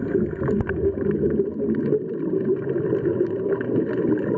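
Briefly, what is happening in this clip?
Muffled underwater noise picked up through a camera's waterproof housing: a steady low rush with scattered faint clicks.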